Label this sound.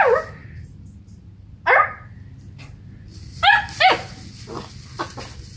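dog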